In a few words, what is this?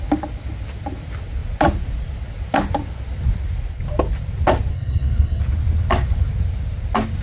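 wood striking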